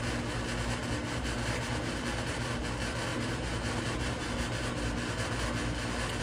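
Steady mechanical hum over an even hiss, with a few low steady tones and no distinct knocks or clicks: a machine running continuously in the background.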